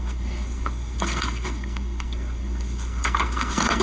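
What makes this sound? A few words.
wooden trays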